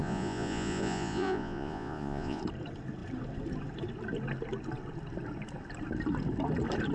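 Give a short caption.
Scuba regulator breathing underwater, heard through the camera housing.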